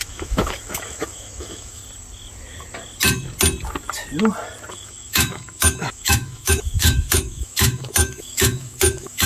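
Ratcheting torque wrench working a track loader's final-drive sprocket bolts: two sharp clicks a little after two and a half seconds in, then a regular run of sharp ratchet clicks, about two and a half a second.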